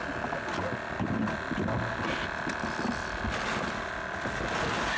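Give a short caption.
Scattered light knocks and bumps in a wooden fishing boat.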